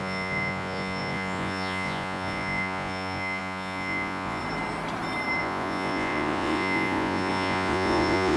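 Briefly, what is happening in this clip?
Level-crossing warning bells of a TM 2000 crossing, ringing as a steady run of short repeated high tones while the barriers come down: the crossing closing for an approaching train.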